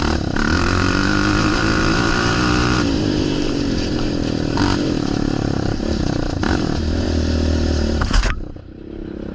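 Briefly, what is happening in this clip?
Yamaha Raptor 700 ATV's single-cylinder four-stroke engine running through a Big Gun dual exhaust while ridden on a trail, revving up and down with the throttle. Scattered knocks and clatter come from the machine over rough ground.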